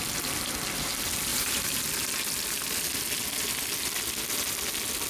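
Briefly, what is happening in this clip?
Pink snapper fillets frying in a small pan on a gas-canister camp stove: a steady sizzling hiss with scattered small crackles.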